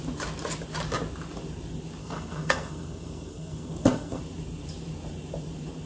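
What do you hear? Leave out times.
Scattered light clicks and clinks of glass canning jars, metal lids and screw bands being handled: lids lifted from a pan, bands screwed on finger tight, and jars set into a plastic canning rack.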